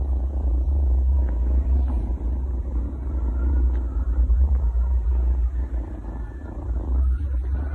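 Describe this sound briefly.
Tabby kitten purring, a low steady rumble.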